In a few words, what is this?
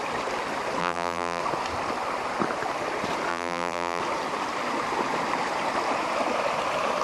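stream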